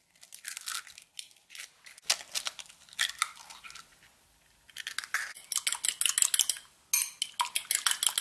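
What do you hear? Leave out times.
Raw eggs being beaten by hand in a ceramic bowl.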